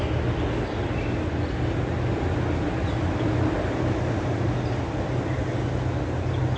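Steady low mechanical hum over an even wash of outdoor background noise, with a few faint high bird chirps.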